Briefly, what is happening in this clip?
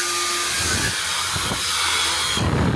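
Small high-speed electric power tool running steadily with a hissing, grinding noise, its pitch wavering as it works.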